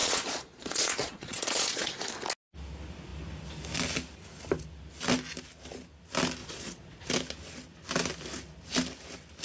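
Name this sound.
slime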